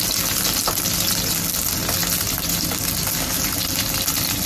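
Salmon fillet frying in a little oil in a non-stick pan, a steady sizzle.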